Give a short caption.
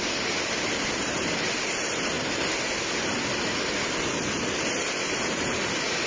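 Electric pressure washer's jet of water blasting a wet concrete yard.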